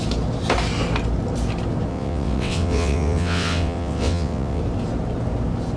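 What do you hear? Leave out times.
Card and paper record sleeves being handled on a desk.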